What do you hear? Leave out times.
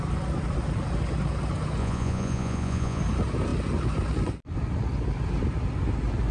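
Street traffic with heavy trucks' diesel engines running and passing, over steady tyre and road noise.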